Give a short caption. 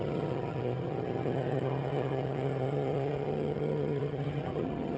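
A 2.5-litre air-cooled V8 revved hard in quick blips, its pitch sweeping up and down, giving a deep small-block-like sound.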